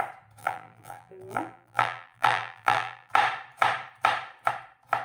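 Kitchen knife chopping a red onion on a wooden cutting board: an even run of sharp knocks of the blade on the board, about two a second, as the onion is diced very fine.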